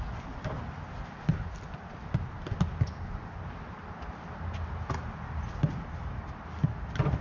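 Basketballs bouncing on bare dirt: a string of about nine irregular thumps, some single and some in quick pairs.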